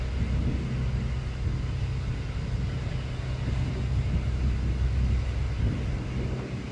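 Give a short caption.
A fishing boat's engine running with a steady low drone under gusty wind on the microphone and rushing water.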